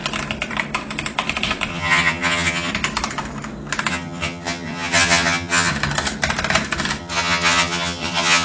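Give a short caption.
Fast, continuous typing on a Ziyoulang K3 98-key mechanical keyboard with red linear switches: a dense run of key clacks.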